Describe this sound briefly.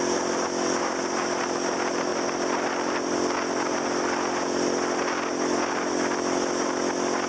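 Motor scooter engine running at a steady cruising speed while riding, its drone holding an even pitch, under a constant rush of wind and road noise.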